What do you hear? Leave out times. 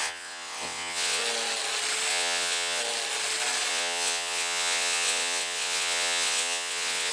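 Angle grinder running with a steady whine while its disc grinds the steel cleaver blade, with a few short bursts of grinding after it stops.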